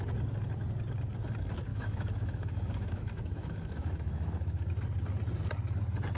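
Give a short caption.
Kawasaki Mule utility vehicle's engine running steadily under load while it pushes snow with its front plow, a low even drone with scattered faint clicks and rattles.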